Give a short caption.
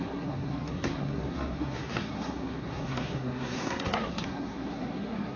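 A few light clicks and knocks of household things being handled, over a steady low hum.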